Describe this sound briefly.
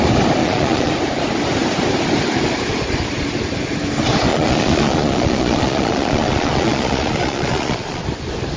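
Surf washing onto the beach.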